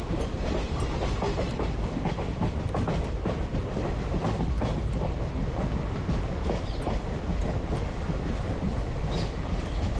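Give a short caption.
Passenger train of ICF coaches running along the track: a steady heavy rumble with the wheels clacking over rail joints.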